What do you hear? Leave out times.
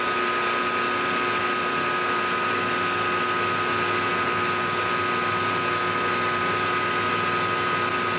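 Benchtop milling machine running with a steady motor and spindle whine while an end mill takes a light cut on an aluminium block.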